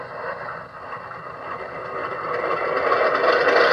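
Diesel engine sound from a SoundTraxx Tsunami Economi sound decoder, played through a small sugar cube speaker in an HO scale Class B diesel locomotive model. It swells louder over the second half.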